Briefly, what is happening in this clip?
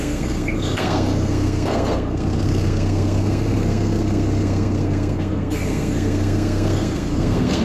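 Volvo B7TL double-decker bus running, heard inside the upper deck: the engine cooling fan's hoover-like whine drifts up and down in pitch with engine speed.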